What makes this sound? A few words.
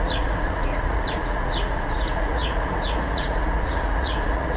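bird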